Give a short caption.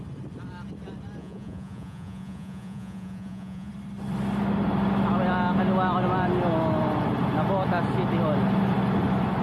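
Engine of a motorized bangka running steadily.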